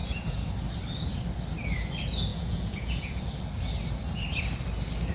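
Birds chirping faintly in short, repeated calls over a low, steady background rumble.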